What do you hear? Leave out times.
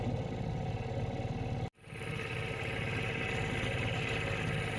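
Small boat's outboard motor running steadily at low speed.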